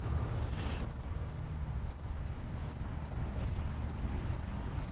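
A cricket chirping, short high-pitched chirps repeating about twice a second, over a low steady hum.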